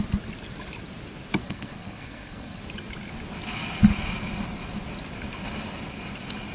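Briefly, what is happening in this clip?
Paddling a plastic kayak: paddle blades dipping and dripping water, with a few sharp knocks.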